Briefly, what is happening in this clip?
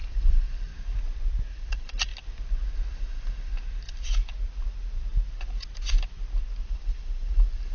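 Handling noise with no shots: a scattered handful of short sharp clicks and light rattles.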